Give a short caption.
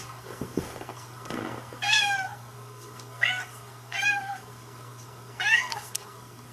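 Orange-and-white house cat meowing over and over in short cries, each bending up and down in pitch, more than a dozen with brief pauses between. It is crying out in frustration at a moth flying out of its reach.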